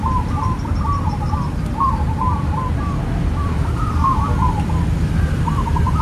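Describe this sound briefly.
Zebra dove (perkutut) cooing.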